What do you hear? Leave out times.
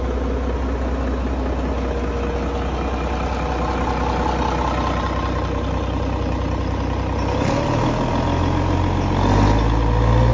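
Yanmar marine diesel engine running steadily at idle.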